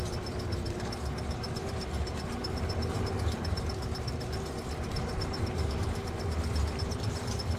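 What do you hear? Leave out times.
Wind buffeting the microphone and tyre rumble from an e-bike riding along a paved road, a steady low rumble throughout.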